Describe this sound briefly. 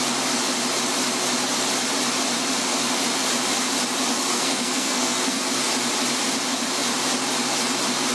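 Engine-generator set of a 200 kW gasification power plant, a large inline multi-cylinder engine driving a generator, running steadily at constant speed. It gives a loud, even engine sound with a steady low hum.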